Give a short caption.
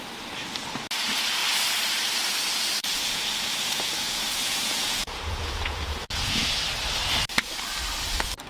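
Food sizzling in a large wok while a wooden spatula stirs and scrapes through it.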